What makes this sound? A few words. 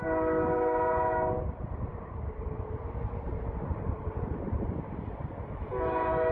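freight train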